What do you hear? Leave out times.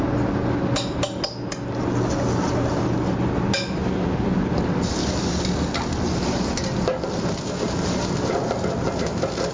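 Curry sauce sizzling in a stainless steel saucepan on a gas burner while a metal spoon stirs it and clinks against the pan now and then, over a steady low hum.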